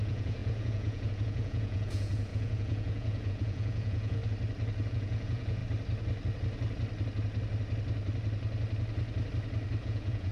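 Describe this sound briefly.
Ducati Monster's V-twin engine running as the bike rolls to a stop.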